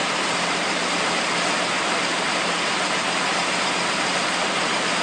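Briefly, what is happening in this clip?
Wheel loader's diesel engine idling steadily under a constant rush of muddy floodwater.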